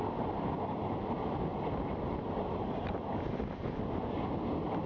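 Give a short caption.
Steady rush of wind buffeting the microphone from the window of a moving passenger train.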